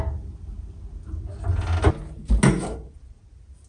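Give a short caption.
Sheet-metal toy truck box clattering and scraping on the perforated steel floor of a sandblast cabinet.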